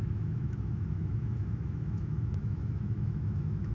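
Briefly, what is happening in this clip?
Jet airliner cabin noise from a window seat: a steady low rumble of engines and airflow.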